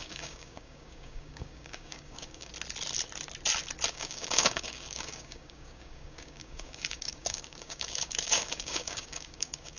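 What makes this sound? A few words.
foil wrapper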